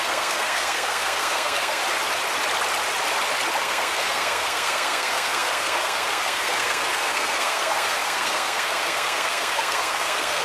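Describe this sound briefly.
Shallow woodland stream running over stones and around fallen logs: a steady, even rush of water.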